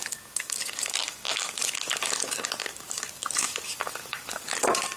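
Foil retort pouch crinkling in many small irregular crackles as it is opened and squeezed to empty a hamburg steak in demi-glace sauce onto a plate, a little louder near the end.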